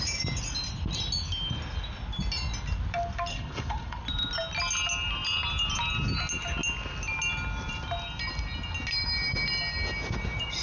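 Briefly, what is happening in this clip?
Hanging metal chimes struck one after another, clear ringing tones overlapping and dying away.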